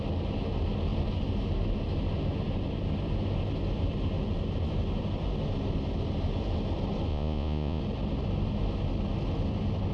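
Automatic car wash at work: a steady, unbroken rushing noise of its machinery and spray.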